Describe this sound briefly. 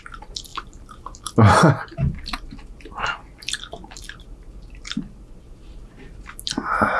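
Close-miked mouth sounds of a man chewing hamburger steak in gravy: many short wet clicks and smacks.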